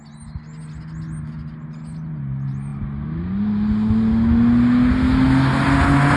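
Ford Bronco Raptor's twin-turbo V6 engine approaching under acceleration, its note growing steadily louder. The pitch dips briefly about two and a half seconds in, then climbs steadily.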